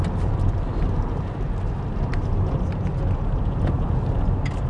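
Car driving on a rough, patched mountain road, heard from inside the cabin: a steady low rumble of engine and tyres, with a few light clicks and rattles.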